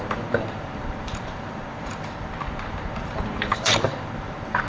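Computer mouse clicks over a steady low hum: a few faint clicks, then a louder quick double click a little before four seconds in as a folder is opened, and one more click near the end.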